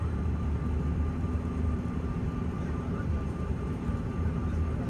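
Steady drone of an airliner's engines and rushing air heard from inside the passenger cabin in flight: a constant low hum with a steady higher tone running through it.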